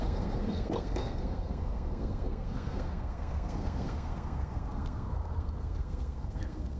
pigeons and trams behind Baltimarket
trams passing by, pigeons and locals walking behin the Baltimarket at Kopli street. (jaak sova)